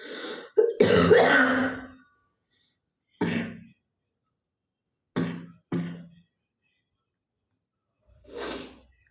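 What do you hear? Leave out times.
A woman coughing hard and clearing her throat with a chesty cough that brings up phlegm, in about eight bouts.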